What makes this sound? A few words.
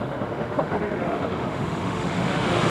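helicopter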